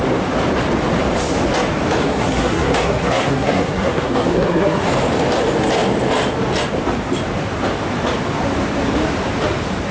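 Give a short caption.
Vintage subway train running past a station platform: steady rumble of wheels on rails with rapid clicking over the rail joints.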